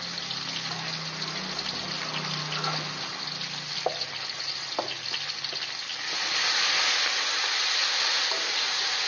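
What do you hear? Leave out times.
Ground spice paste sautéing in hot oil in an aluminium wok: a steady frying sizzle with scattered clicks and pops.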